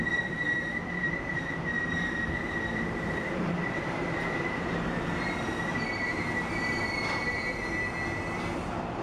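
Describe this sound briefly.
Taiwan Railway electric multiple-unit commuter train running along the platform, with steady wheel and track rumble and clatter.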